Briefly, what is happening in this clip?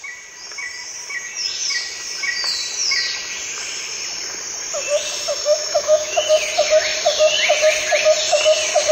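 Several birds calling over a faint background hiss, with strings of quick repeated short notes, high thin whistles and falling chirps.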